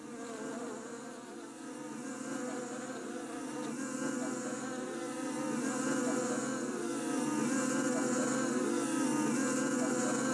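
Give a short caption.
Many honeybees buzzing together as a dense swarm hum, with lots of wavering wing tones.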